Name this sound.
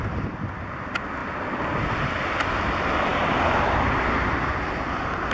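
jet airliner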